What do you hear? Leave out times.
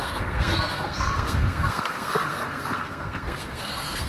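Birds calling: a few short rising-and-falling chirps and some harsher calls, faint.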